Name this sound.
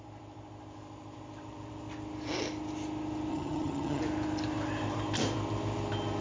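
power tool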